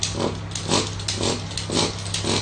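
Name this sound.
pastry wheel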